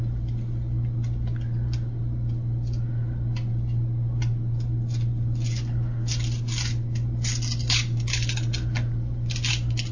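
Cardboard trading cards being slid and peeled apart by hand, slightly stuck together but not ripping: a few light scrapes, then a run of crisp dry rasps in the second half. A steady low hum runs underneath.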